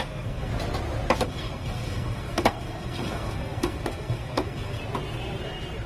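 A metal spatula clinking and knocking against plates and the rim of a large steel cooking pot as rice is dished out: about a dozen sharp, irregular knocks over a steady low street hum.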